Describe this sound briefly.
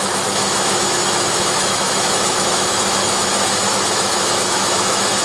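Front-loading washing machine spinning its drum at high speed in the spin cycle: a steady mechanical drone with a constant high-pitched whine.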